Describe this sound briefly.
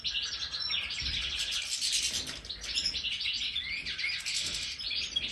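A flock of European goldfinches calling and twittering, with many short chirps overlapping without a break.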